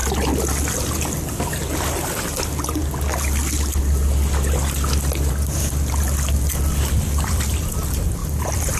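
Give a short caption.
Kayak paddling: the paddle blades dipping and water trickling off them, with scattered sharp drips and light knocks over a steady low rumble.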